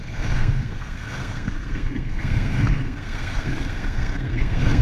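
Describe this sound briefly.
Skis hissing and scraping over groomed snow on a fast run, with wind buffeting the camera microphone.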